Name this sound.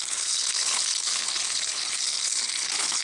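frying pan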